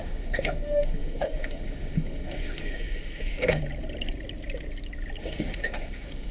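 Underwater sound picked up by a submerged camera: muffled water movement with scattered sharp clicks and taps over a low rumble.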